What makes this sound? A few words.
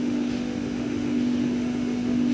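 hum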